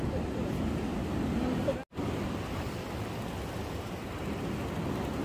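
Sea waves washing with wind rushing over the microphone, a steady noisy rush. The sound cuts out for a moment about one and a half seconds in.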